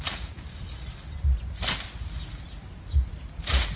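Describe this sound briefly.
Machete hacking into a bamboo thicket.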